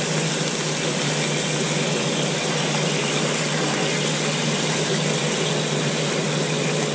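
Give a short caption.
Char-Griller Gravity 980 charcoal grill with a chicken cooking on its grates, giving a steady, even hiss.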